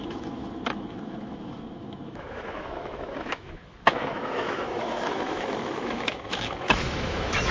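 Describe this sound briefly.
Skateboard wheels rolling over rough asphalt and paving, with sharp clacks of the board striking the ground several times.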